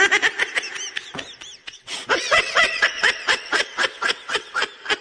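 High-pitched laughter in two long runs of quick 'ha' pulses, about five or six a second, the second run starting about two seconds in.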